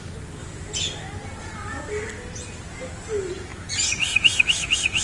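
A bird's rapid, high chirping, about six notes a second, in a brief run at the start and a longer run from about three and a half seconds in.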